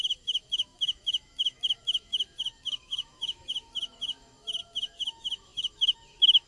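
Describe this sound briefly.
Cricket chirping.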